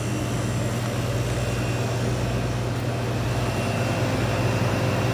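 Newly installed half-horsepower refrigeration compressor and condenser fan running with a steady low hum, just after start-up, with the compressor working hard to pull down a warm cabinet.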